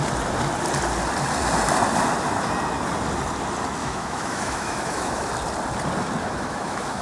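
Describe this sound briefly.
Small waves lapping and washing over a shingle beach.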